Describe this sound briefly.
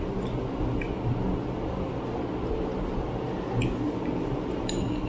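Metal spoons scraping and lightly clinking against small glass bowls of ice cream.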